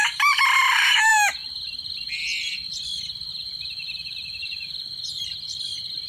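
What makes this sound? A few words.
rooster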